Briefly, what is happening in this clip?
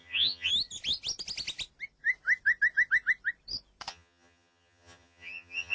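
White-rumped shama (murai batu) singing: a varied run of clear whistles, fast trills and harsh rattling notes.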